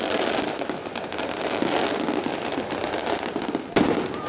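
Firecrackers going off: a rapid, irregular crackle of small pops, with one much louder bang about four seconds in.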